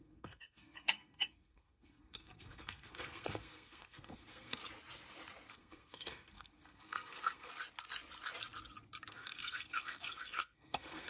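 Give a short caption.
A fork beating raw eggs with chopped onion in a glass bowl: fast, rhythmic scraping and clinking of the tines against the glass, in several bouts with short pauses.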